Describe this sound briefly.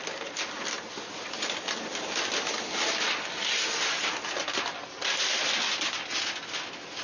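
Brown masking paper and tape being peeled off a freshly spray-painted checkerboard.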